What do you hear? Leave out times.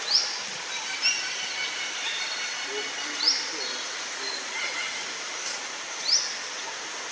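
A bird calling over and over.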